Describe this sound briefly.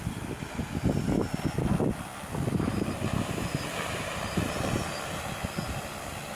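Rotor drone of a TopXGun F10 agricultural spraying multirotor flying, heavily mixed with wind buffeting the microphone.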